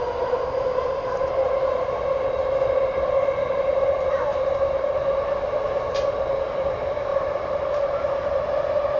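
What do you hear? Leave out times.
Inside a Taipei Metro C371 train pulling away from a station: the traction motor whine rises slowly in pitch as the train gathers speed, over a steady rumble of wheels on rail.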